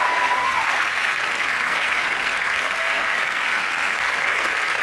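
Studio audience applauding steadily, a dense sustained clapping.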